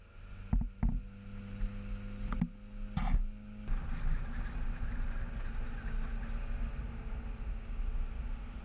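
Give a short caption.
Speedboat engine under throttle towing a waterskier up.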